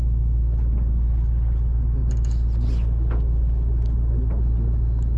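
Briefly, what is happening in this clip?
Fishing boat's engine running with a steady low drone, with a few short clicks and knocks over it.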